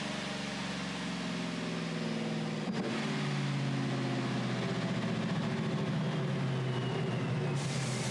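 Chevrolet 5.3-litre V8 with a ProCharger supercharger running hard on a chassis dyno, with a steady exhaust note. There is a sharp click about three seconds in, and a thin whine falls in pitch through the second half.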